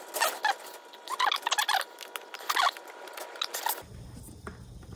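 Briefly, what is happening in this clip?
Pliers working a long nail out of a mountain bike's knobby tyre: a run of short squeaks and clicks.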